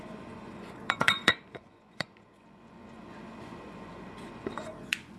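Light clicks and metallic clinks of handling at a stainless-steel stove, with no talking. A quick cluster of clinks with a short ring comes about a second in, a single click follows, and a few more knocks and one ringing clink come around four and a half seconds in.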